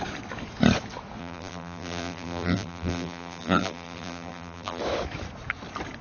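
Pigs eating strawberries at a wire fence, with short grunts and chomping noises every second or so, the loudest about a second in and again near the four-second mark.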